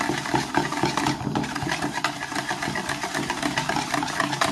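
A wire whisk beating egg yolk, yogurt and flour in a plastic bowl: a rapid, steady clatter of the wires against the bowl.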